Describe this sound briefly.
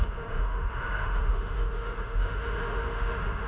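Wind buffeting an action camera's microphone with a low, gusting rumble, over a steady hiss of sliding down a ski run on snow.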